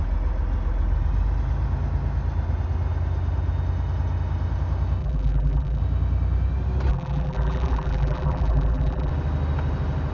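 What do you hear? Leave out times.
Semi-truck's diesel engine running, heard from inside the cab as a steady low rumble.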